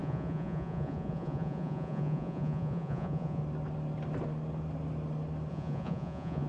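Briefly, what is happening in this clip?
Kubota mini excavator's diesel engine running steadily, heard from the operator's seat, with a higher whine coming and going as the hydraulics work the bucket through beaver-dam mud and sticks. A few faint knocks of the bucket on debris.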